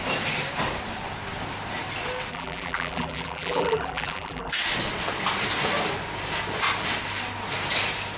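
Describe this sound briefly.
Assembly-line workroom ambience: a steady low hum with scattered clicks and taps from small parts being handled at the benches, and background voices.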